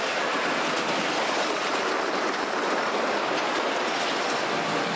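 Wooden roller coaster train running along its track overhead: a steady, loud rush of wheel noise with faint clicks.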